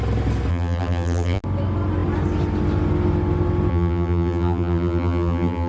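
Car engine idling: a steady low drone that breaks off suddenly about one and a half seconds in, then carries on as a steady hum with a higher note held over it.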